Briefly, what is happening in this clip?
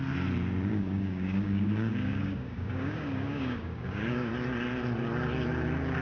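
Off-road racing buggy and car engines revving hard as they race past on a dirt track, the engine pitch repeatedly rising and falling.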